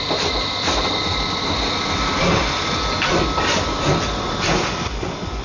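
Steam locomotive D51 200 (a JNR Class D51) hissing steam, with irregular chuffs and clanks as it moves slowly past. A high, whistling edge to the hiss stops about halfway through.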